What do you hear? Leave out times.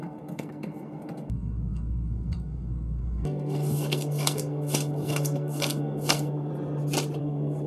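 Typing on a laptop keyboard.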